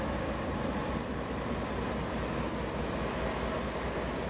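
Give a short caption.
A DE10 diesel-hydraulic locomotive's engine running as it draws a train of old passenger coaches slowly past, with the wheels rolling on the rails. The sound is a steady drone with a low throbbing underneath.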